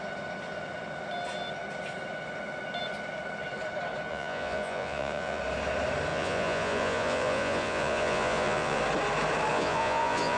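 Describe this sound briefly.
Small diesel shunting locomotive of Taiheiyo Cement running close by with a steady whine.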